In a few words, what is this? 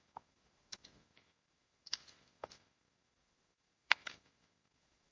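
clicks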